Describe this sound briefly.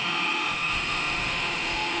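Tanaka 27cc two-stroke backpack brush cutter engine idling.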